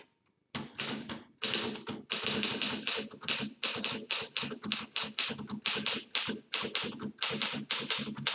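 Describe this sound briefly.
A fully refurbished 1931 Royal Model P manual portable typewriter being typed on.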